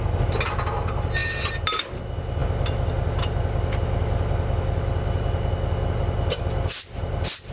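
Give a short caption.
EMD 16-645E3B two-stroke V16 diesel of a Di 4 locomotive running at idle with a steady low drone.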